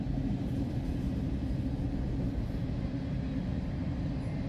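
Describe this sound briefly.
Freight train of enclosed autorack cars rolling past, its steel wheels on the rails making a steady low rumble throughout.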